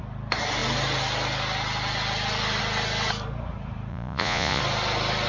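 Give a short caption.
Pressure washer running with a steady hum while its foam cannon sprays snow foam onto a pickup's body.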